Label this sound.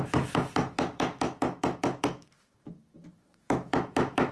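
chisel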